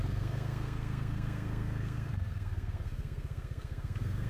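A motor vehicle engine running close by, a steady low hum.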